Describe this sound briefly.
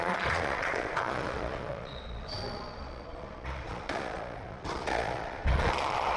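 Squash rally.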